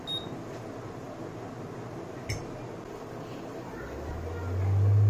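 A single knock of something set down on the bench about halfway, then a hot air rework station's blower starting up near the end: a low hum that steps up in pitch and swells to a steady drone.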